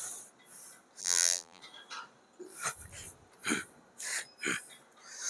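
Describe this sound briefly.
A man breathing hard under exertion while lifting.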